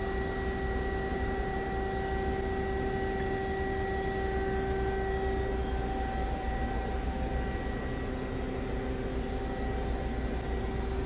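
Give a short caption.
Steady hum of a powered-up CNC lathe standing idle: a few constant whining tones over a low rumble, with no change throughout.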